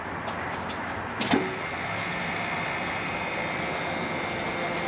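A sharp click about one and a half seconds in, then the truck's electric fuel pump running steadily, pumping fuel out of the disconnected line into a glass bottle. The bottle is filling up fast, showing the pump delivers fuel; the fuel itself looks watered.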